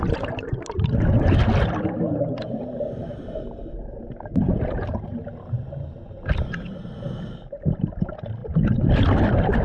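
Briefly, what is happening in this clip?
A scuba diver's regulator breathing underwater.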